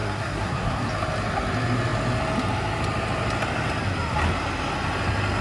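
Diesel engine of a Case tractor running steadily with a low drone as the front loader works a junked car.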